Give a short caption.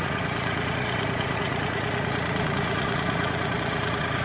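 Engine idling steadily at an even pitch.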